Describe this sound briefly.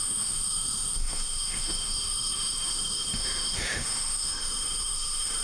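Chorus of tropical insects such as crickets, several steady trills at different pitches, one pulsing rapidly.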